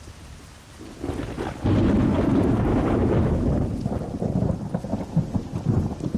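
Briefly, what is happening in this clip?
Thunderstorm: steady rain.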